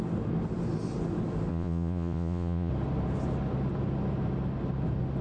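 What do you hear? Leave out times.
Car driving at road speed, heard from inside the cabin: a steady engine hum with tyre and road noise.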